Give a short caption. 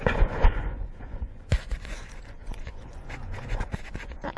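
Footsteps on loose rocks and stony ground: a string of short crunches, knocks and scrapes.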